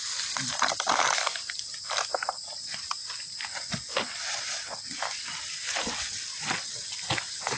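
Leaves of a large bundle of freshly cut grass rustling as it is carried on the head, with irregular footfalls on a dirt path and a louder rustle about a second in. A steady high insect drone sits underneath.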